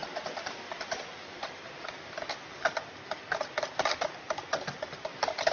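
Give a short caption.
Wire whisk beating ice cream powder and water in a plastic jug.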